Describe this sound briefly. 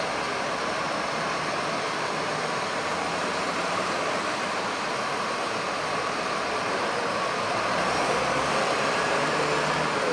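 John Deere 6250R tractor's six-cylinder diesel running under load as it tips a trailer of maize silage.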